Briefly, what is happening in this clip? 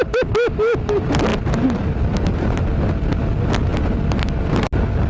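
Snowmobile running at high speed, its engine drone mixed with heavy wind buffeting the microphone and frequent knocks from the sled slamming over a rough, bumpy frozen lake.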